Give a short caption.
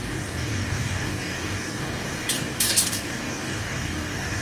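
Steady machine hum, like a fan or blower.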